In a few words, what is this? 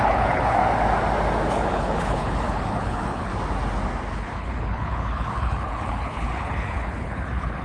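truck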